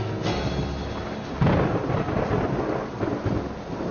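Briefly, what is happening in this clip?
Thunderstorm: thunder rumbling over steady rain.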